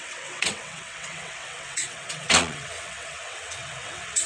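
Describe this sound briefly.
Lead battery plates being handled and set down.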